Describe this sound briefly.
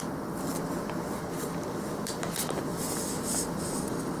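Thin clear plastic bag crinkling and crackling as a toothpick is worked into it by hand.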